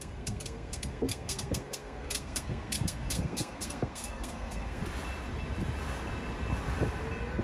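Freight train cars rolling past, wheels clicking sharply over rail joints above a steady low rumble. The clicking thins out about halfway through, and a faint thin whine comes in.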